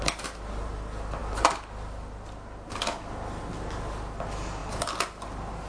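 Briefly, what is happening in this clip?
Small makeup items such as compacts, pencils and brushes clicking and clattering as they are handled and put back into a makeup bag, with a handful of separate sharp clicks.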